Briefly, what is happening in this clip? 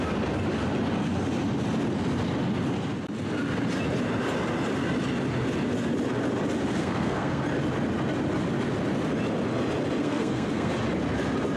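Double-stack intermodal well cars of a long freight train rolling past close by: a loud, steady rumble of steel wheels on the rails, with the clatter of the wheel sets.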